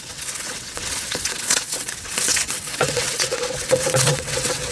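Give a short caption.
Clear plastic wrapping crinkling and rustling as it is pulled off an RC transmitter.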